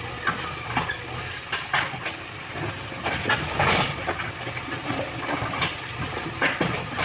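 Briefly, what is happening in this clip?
JCB 3DX backhoe loader's diesel engine running steadily as its backhoe bucket digs and drags through a pile of rocks, with irregular clatter and knocks of stones scraping and tumbling.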